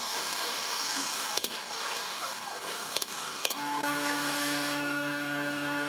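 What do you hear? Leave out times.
Pneumatic nail gun driving nails into pine posts: a series of sharp shots at irregular intervals over a steady hiss.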